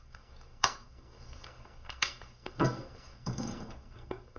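A few light clicks and knocks of a chef's knife and pieces of dark chocolate being handled on a wooden cutting board. The sharpest click comes about a second in, and softer knocks follow around three seconds.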